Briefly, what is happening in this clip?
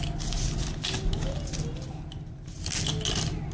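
Slate pencils clicking and clinking against each other as they are picked up and gathered into a bundle by hand: a string of sharp, irregular clicks.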